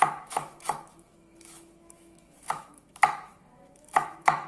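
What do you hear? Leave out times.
Sakai Takayuki Damascus gyuto kitchen knife chopping a green vegetable on a wooden cutting board. Each stroke gives a sharp knock of the blade against the board.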